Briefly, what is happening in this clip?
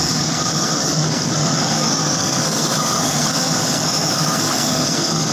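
Case 770FX Plus backhoe loader's diesel engine running steadily while its backhoe arm digs and scoops soil.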